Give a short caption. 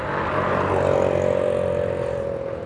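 A motor vehicle passes close by on the street, its engine note falling slowly in pitch as it goes.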